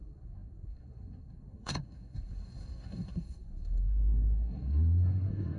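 Inside the cabin of a turbocharged Volvo S60 pulling away: low engine and road rumble, a single sharp click about one and a half seconds in, then the engine note gets much louder and climbs in pitch under hard acceleration from about three and a half seconds in.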